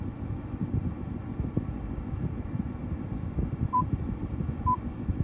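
Three short, identical high beeps from the 2018 Jaguar XF's infotainment touchscreen as it is tapped, about a second apart in the second half. Under them runs a steady low rumble in the car's cabin.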